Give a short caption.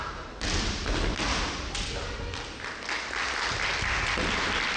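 Kendo bout: sharp knocks of bamboo shinai strikes and stamping footwork on the wooden floor, with the fencers' kiai shouts.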